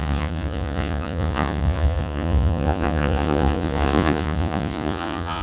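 Golf cart driving fast across bumpy grass and coming close by, with a low rumble and scattered knocks and rattles from the cart over the uneven ground. It grows louder toward the middle and eases off near the end.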